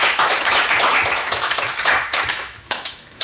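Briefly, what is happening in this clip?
Applause from a small group of people.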